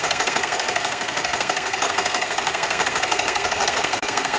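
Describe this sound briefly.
Metalworking machine tools running in a string of short clips, with a fast, even mechanical rhythm that changes at each cut.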